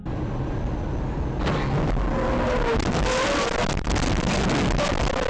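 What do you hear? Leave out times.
Loud, harsh road and wind noise inside a car driving on a highway.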